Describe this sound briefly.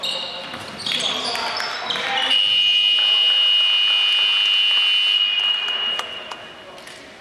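Indoor basketball game in a large sports hall: the ball bouncing on the wooden court and players' voices calling out, echoing.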